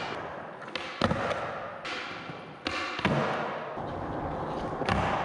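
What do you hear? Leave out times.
Skateboards rolling on a smooth concrete floor.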